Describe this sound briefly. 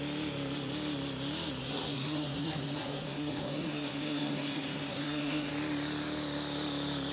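Diesel engine of a Chevrolet Silverado heavy-duty pickup at full throttle pulling a sled.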